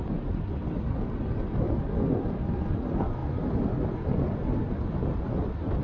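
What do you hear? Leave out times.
Wind buffeting a moving camera's microphone over steady road and traffic noise while riding along a street.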